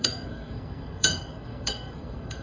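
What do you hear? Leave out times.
A ceramic spoon clinking against a ceramic dish, about nine light, irregularly spaced clinks, each with a short ringing tone; the first is the loudest.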